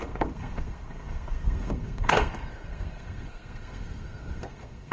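Strong wind buffeting the microphone in a steady low rumble, with a sharp bang about two seconds in and another just before the end.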